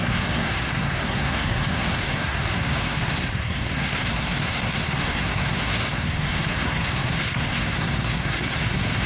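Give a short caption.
Riding lawn mower used as a brush cutter, its engine running steadily under load while the blades chop and shred tall brush, with irregular crunching as the stems are cut.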